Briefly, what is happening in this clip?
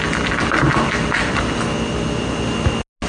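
Knife cutting through a crisp pan-fried parsley flatbread on a wooden cutting board.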